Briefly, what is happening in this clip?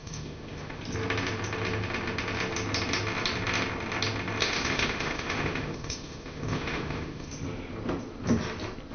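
Thin stream of water running from a bathtub tap into the tub, with a steady trickle and small irregular splashes and drips.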